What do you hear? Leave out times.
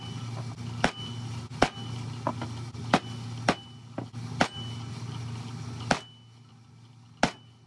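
A hammer strikes steel letter and number stamps to punch marks into a cast fine-silver bar.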